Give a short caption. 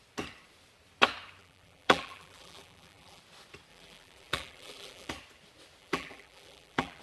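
Wood being struck repeatedly with a hand tool at the tree's trunk.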